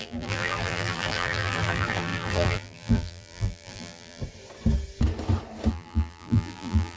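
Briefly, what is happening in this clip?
Kitchen cleaning.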